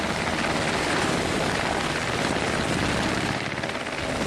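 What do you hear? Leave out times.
Coast Guard Jayhawk helicopter, twin turbine engines and main rotor running steadily as it hovers low and eases down to land, the level swelling and easing a little.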